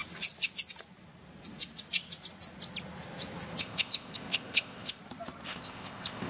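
Baby long-tailed macaque giving short, high-pitched squeaks in quick runs of about four or five a second, with a brief pause about a second in and fewer squeaks toward the end.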